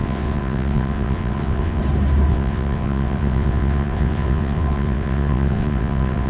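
Faber-Castell graphite pencil scratching across sketch paper in quick repeated shading strokes, over a steady low background hum.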